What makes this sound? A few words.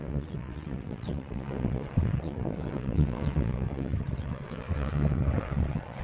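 airplane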